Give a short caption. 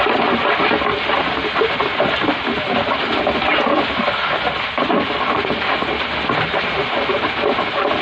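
A bare hand stirring thick puto batter in a large bowl, working in ube food colouring: irregular wet sloshing and patting noises from the strokes.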